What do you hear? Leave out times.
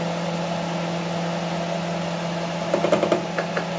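Steady mechanical hum of a small electric motor, such as a kitchen fan.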